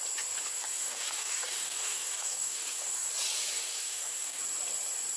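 Steady high-pitched forest insect drone, with scattered faint ticks and a brief swell of hiss about three seconds in.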